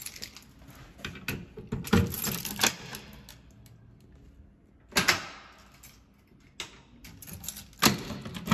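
Irregular clicks, taps and knocks of someone moving about and handling things, with sharper knocks about one and a half, four and a half and seven and a half seconds in.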